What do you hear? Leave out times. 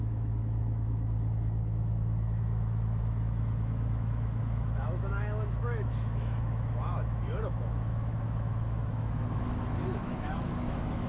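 Steady low drone of a semi truck's diesel engine at cruise, heard from inside the cab, with road and tyre noise.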